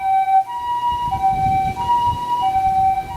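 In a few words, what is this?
ambulance siren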